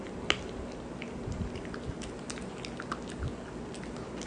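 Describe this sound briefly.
Poodle chewing a Virbac C.E.T. VegiDent dental chew: irregular crunches and clicks of teeth on the chew.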